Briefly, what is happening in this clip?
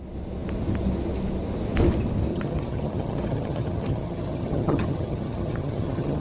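Cabin sound of a MAN single-deck bus on the move: its MAN D2066 straight-six diesel running under a dense low rumble of engine and road noise, with frequent sharp rattles and knocks from the bodywork.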